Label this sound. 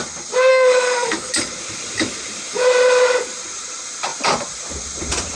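train horn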